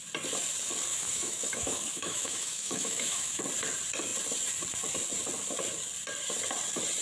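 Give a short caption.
Diced white onions sizzling in hot oil in a cooking pot, while a wooden spoon stirs them, scraping and knocking against the pot again and again.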